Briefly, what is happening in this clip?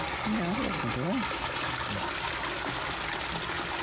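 Steady trickle of running water into a garden pond.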